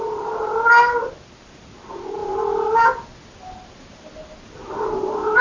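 Kitten meowing: three long, drawn-out meows a couple of seconds apart, each growing louder toward its end.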